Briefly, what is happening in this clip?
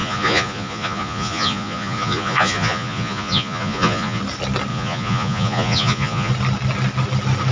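A steady low engine-like hum over flowing river water, with scattered short clicks and small splashes.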